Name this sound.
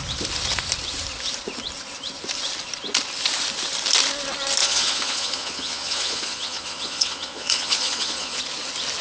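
fruit picking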